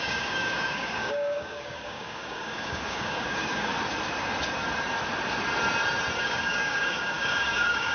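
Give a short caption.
Bombardier M5000 light-rail trams running past on street track over general street noise.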